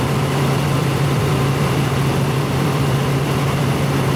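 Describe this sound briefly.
Helicopter in flight, heard from on board: a steady low rotor hum under a loud, even rush of engine and air noise.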